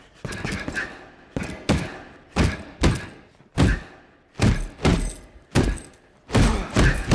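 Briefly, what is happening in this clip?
Fists punching a hanging heavy bag.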